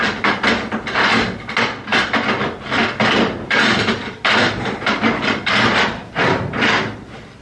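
Plastic detergent dispenser drawer of a top-loading washing machine being jiggled in and out: an irregular run of short plastic clatters and scrapes, several a second, which die down near the end.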